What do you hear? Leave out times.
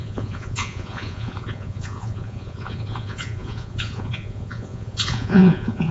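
Close-up chewing of hot-sauce-soaked chitterlings.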